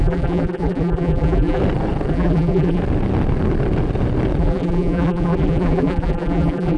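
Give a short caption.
New York City subway train (4 train) running at speed through the tunnel, a loud, steady noise of wheels on rail and car motion.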